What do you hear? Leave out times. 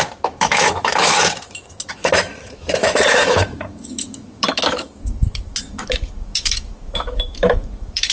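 Camp kitchen gear being handled: many sharp clinks and knocks of glass jars and wooden boxes, with stretches of denser rattling.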